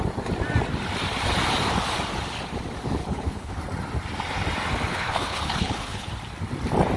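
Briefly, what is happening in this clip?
Small sea waves breaking and washing up on a sandy shore.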